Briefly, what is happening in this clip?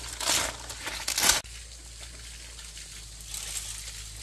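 Rustling and crunching handling noise: faint scattered ticks.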